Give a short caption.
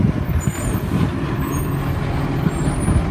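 Side-loading recycling truck's engine running close by at the kerb, with brief faint high squeaks over it.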